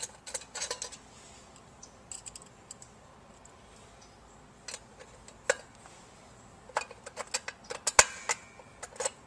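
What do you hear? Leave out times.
Stainless sheet-metal coupling guards being fitted onto a Grundfos CR pump and screwed in place: irregular metallic clicks, taps and light scrapes.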